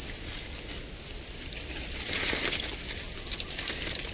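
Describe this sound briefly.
Steady high-pitched drone of insects.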